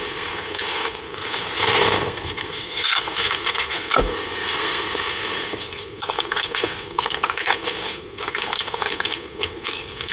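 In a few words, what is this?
induction cooktop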